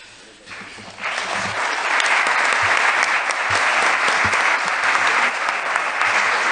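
Audience applauding: the clapping starts thinly and swells to full, steady applause about a second in.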